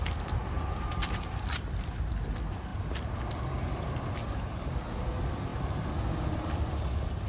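Outdoor city ambience: a steady low rumble of distant traffic, with a few scattered sharp clicks.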